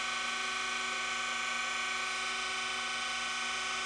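Surface grinder running steadily with the motor-driven work centers: an even machine whine made of several fixed tones, holding level throughout, with no grinding contact heard.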